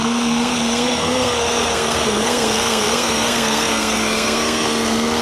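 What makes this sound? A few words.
tractor engine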